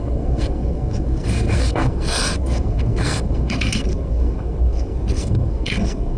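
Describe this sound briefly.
Scattered metal clicks and scrapes of a hand tool working on the shaft of a small sewing machine motor and its washers, over a steady low hum.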